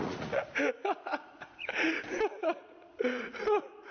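People laughing in short bursts, with a few soft thuds of large vinyl-covered foam blocks being knocked over.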